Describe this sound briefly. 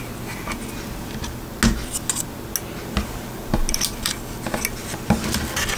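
Scattered small clicks and taps of tools and parts being handled while an iMac is taken apart.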